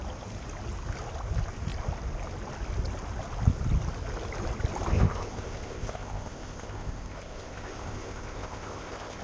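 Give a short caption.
Wind buffeting the microphone over water noise on a small boat under way, with irregular swells and no steady tone.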